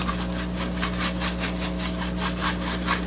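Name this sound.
paint brush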